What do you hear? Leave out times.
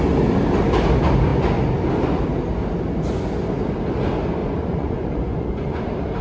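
New York City subway train moving along the station tracks.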